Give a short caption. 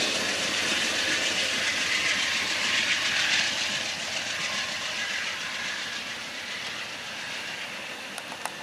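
Amtrak passenger train cars rolling past on the rails.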